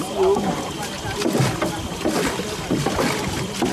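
A few irregular knocks and thumps on a wooden boat, the sharpest near the end, over faint voices.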